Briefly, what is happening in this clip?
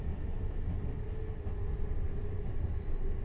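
Kintetsu 8000 series electric train running, heard from inside the passenger car: a dense low rumble of wheels on rail, with a faint steady whine that sinks slowly in pitch.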